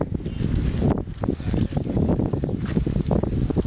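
Wind buffeting the microphone: a loud, uneven low rumble with gusts that rise and fall.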